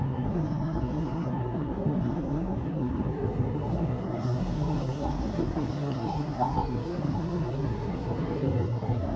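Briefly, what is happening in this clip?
Electric train running, heard from inside the driver's cab: a steady rumble of wheels on rail.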